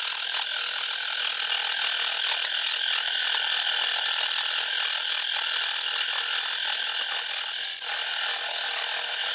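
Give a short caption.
Milling machine's slitting saw cutting a slit into a metal mandrel tube.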